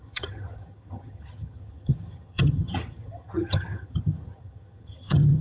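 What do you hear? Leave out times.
A series of sharp knocks and thumps.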